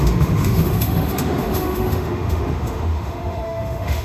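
Tram rolling past on its rails, a low rumble that fades as it pulls away. A faint thin whine runs under it from about one and a half seconds in.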